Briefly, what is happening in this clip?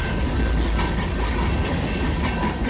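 Freight train's open-top hopper cars rolling past close by: a steady, loud rumble and rattle of steel wheels on the rails, with a faint high steady tone over it.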